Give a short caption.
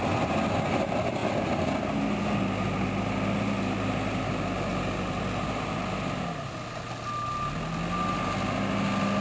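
LiuGong 766 loader backhoe's 100 hp Perkins diesel running and revving as the machine works.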